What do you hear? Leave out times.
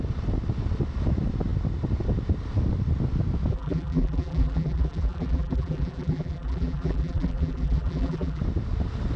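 Motorcycle riding at highway speed, heard as steady wind rush buffeting the microphone, a loud low rumble with no clear engine note above it.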